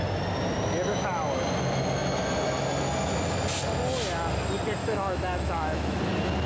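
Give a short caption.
Union Pacific diesel locomotive engine running steadily at close range.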